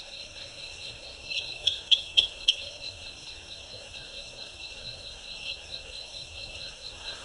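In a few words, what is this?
owl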